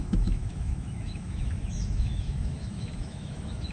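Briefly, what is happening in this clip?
Outdoor lake ambience.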